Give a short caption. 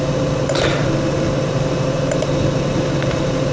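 A few faint computer-mouse clicks, some in quick pairs, spread over a steady low hum of computer and room noise.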